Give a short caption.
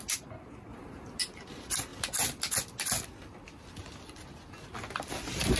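Dry tinder crackling and tearing in sharp little snaps as it is pulled apart by hand.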